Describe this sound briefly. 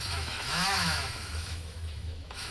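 Miniature model diesel engine on a homemade RC off-road car running with a low steady chug and revved up and back down several times.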